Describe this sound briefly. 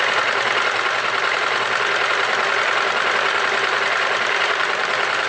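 Domestic sewing machine running steadily at speed, stitching with a fast, even rattle.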